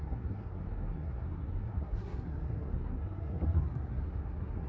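Steady low rumble of road and engine noise inside the cabin of a moving car, with a brief soft hiss about two seconds in.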